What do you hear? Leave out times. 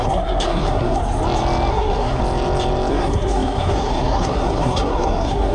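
Toyota 1UZ V8 in a Nissan S13, heard from inside the cabin, running hard at high revs, its note rising and falling.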